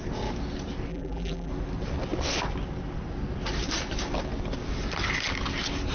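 Light handling of a cardboard trading-card box: a few scattered clicks and taps, with a short crinkle of a foil card pack near the end.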